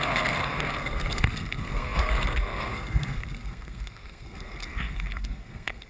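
Skis hissing through fresh powder snow, a steady rush that dies away about three seconds in as the skier slows to a stop. A few faint clicks and knocks follow, and a voice calls out briefly at the very end.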